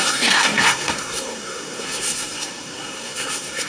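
A few sharp knocks and clatters of plastic basins and a kitchen knife being handled in the first second. After that it goes quiet, with faint scattered clicks as a tomato held in the hand is sliced with the knife.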